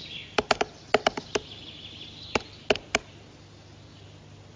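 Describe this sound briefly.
Great spotted woodpecker chiselling at its nest hole in hard tree wood.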